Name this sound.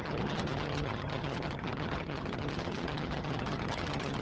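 motorcycle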